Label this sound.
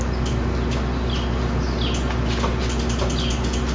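hum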